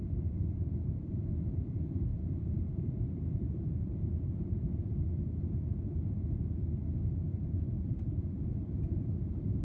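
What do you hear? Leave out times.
Cabin noise inside a Boeing 737-800: a steady, unbroken low rumble from its CFM56 engines and the airflow around the fuselage.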